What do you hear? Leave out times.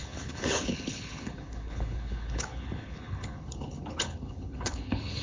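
A person biting into and chewing a chocolate-kreme-filled, caramel-glazed doughnut. It is faint.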